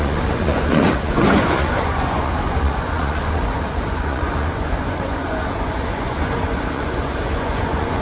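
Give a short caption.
Cabin of a Northern Class 150 diesel multiple unit under way: steady low rumble of its underfloor Cummins diesel engines and the wheels on the rails.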